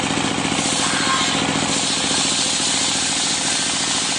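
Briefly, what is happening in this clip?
Engine-driven sawmill circular saw running steadily while ripping a long plank of African wood (Maesopsis) lengthwise.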